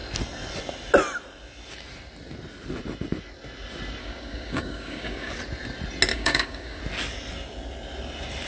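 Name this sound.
click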